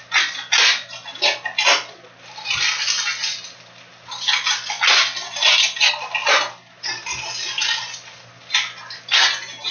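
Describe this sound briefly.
Trading cards and foil card packs being handled: cards flicked, dropped and squared onto stacks and wrappers rustling, making a string of short sharp clicks and slaps with a few longer rustling stretches.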